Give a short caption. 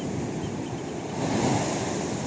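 Ocean waves crashing and washing up a sandy beach in a continuous surf noise that slowly swells and eases.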